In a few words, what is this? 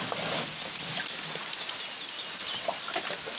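clicks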